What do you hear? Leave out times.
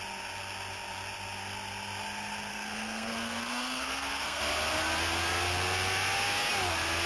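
Sport motorcycle's engine at track pace heard from onboard, with heavy wind rush.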